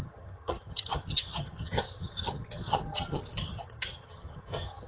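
Wet chewing and lip smacks from a mouthful of boiled egg yolk and curried rice eaten by hand, picked up close on a lapel microphone, with many short sticky mouth clicks.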